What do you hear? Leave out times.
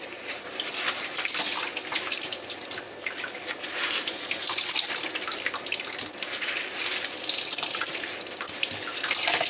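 Wet floral foam soaked in soapy water being squeezed and crushed by hand: waves of squelching and fine crackling as the foam crumbles.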